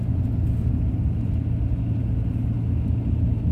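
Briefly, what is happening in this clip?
Camper van driving, heard from inside: a steady low engine and road rumble that holds even throughout.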